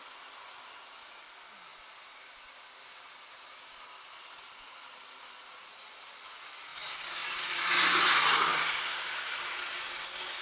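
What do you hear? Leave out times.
H0-scale model train, two BN F45 locomotive models pulling a string of wagons, running past on the track.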